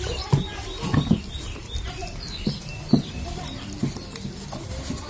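A few soft, irregular knocks of bowls and utensils being handled on the ground, with faint bird chirps.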